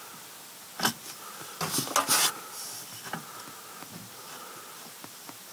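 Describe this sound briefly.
Handling noise inside a quiet car.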